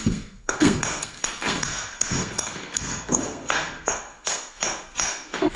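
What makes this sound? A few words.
hammer on stone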